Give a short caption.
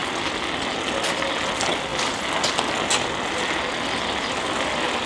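Steady rushing noise of a bicycle ride: wind on the microphone and the rolling of the tyres, with a few faint clicks.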